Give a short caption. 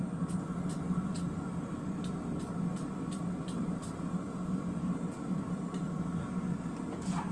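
Steady low roar of a running forge.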